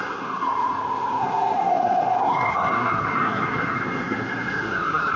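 An emergency vehicle's siren wailing, its pitch sliding slowly down, back up and down again, about one full sweep every five seconds. A faint steady high tone sits under it near the middle.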